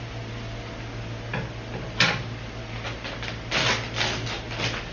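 Plastic bag of potting mix rustling and crinkling as it is opened and handled: a sharp crinkle about two seconds in and a run of several more near the end, over a steady low hum.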